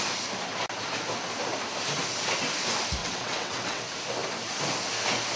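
Steady hiss with a low rumble from cleanroom machinery and air handling running continuously.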